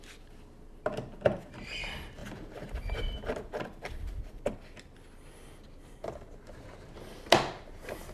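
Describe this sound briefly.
Scattered clicks, taps and scrapes of a screwdriver and plastic as a large wiring-harness connector is worked loose at a car's engine-bay fuse box.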